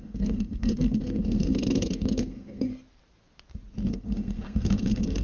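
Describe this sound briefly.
Long fingernails scratching the metal mesh grille of a silver condenser microphone right at the capsule.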